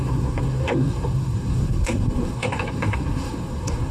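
Light plastic clicks and taps as gloved hands work the oxygen sensor's wiring harness and clips, a sharper click at the start and a few more scattered over the next few seconds, over a faint low hum.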